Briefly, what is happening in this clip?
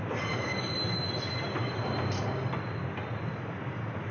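New York subway train running through a yard: a steady rumble of wheels on the rails, with high metallic squeals from the steel wheels and scattered clanks.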